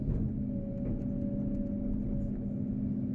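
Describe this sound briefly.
Kobelco SK250-8 excavator's diesel engine running steadily under load while the arm and bucket dig, with a hydraulic whine that rises and falls in pitch several times as the arm and bucket move.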